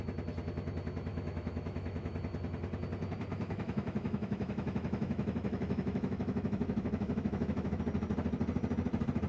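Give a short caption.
Front-loading washing machines on their final high-speed spin.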